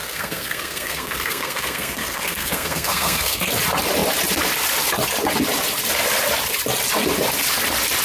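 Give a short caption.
Hot water splashing and streaming as boiled radish greens are lifted out of an iron cauldron, with a few short knocks of handling.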